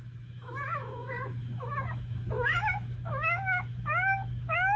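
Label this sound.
cat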